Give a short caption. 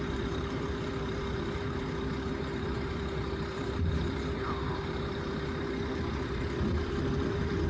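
Automated side-loader garbage truck running at a steady idle hum, muffled as if heard through a window.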